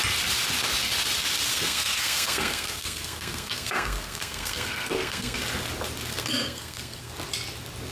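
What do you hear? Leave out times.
Thin-sliced beef brisket sizzling on a grill pan over a portable gas stove, with tongs clicking against the pan now and then.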